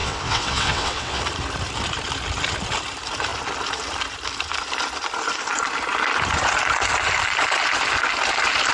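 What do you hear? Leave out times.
Bicycle riding along a lane.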